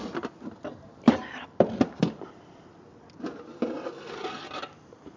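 Kitchen clatter: a few sharp knocks in quick succession about one and a half seconds in, with low, indistinct voices before and after.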